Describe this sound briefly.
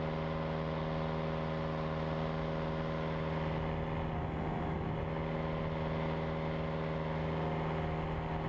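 Powered paraglider's engine and propeller droning steadily at cruise throttle in flight.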